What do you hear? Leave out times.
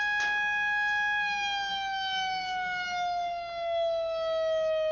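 Recorded mine-blast warning siren played through the model mine's small speaker.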